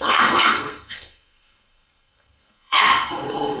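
Shiba Inu puppies playing: a couple of short barks in the first second, a pause, then from about three seconds in a sudden, drawn-out play growl.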